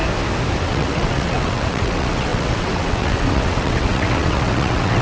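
Outdoor nature ambience: a steady rushing noise with a few faint high chirps now and then.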